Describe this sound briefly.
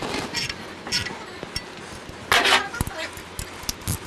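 Hand tools tightening engine protection bar bolts to torque: a metallic clink.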